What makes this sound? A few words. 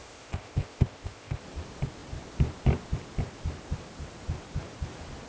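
motorcycle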